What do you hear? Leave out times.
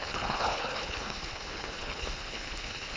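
Breakfast frying in a pan on a camping stove: a steady sizzle with a couple of faint clicks.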